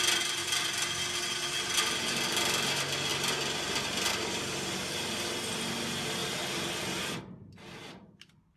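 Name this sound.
power drill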